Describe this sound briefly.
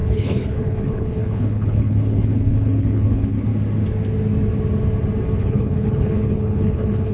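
Steady engine drone of a vehicle under way on the road, heard from inside its cab.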